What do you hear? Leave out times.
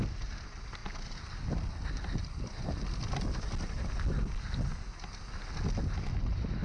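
Mountain bike riding down a dirt trail: wind buffeting the helmet or chest camera's microphone over the rumble of the tyres, with frequent short knocks and rattles from the bike over bumps.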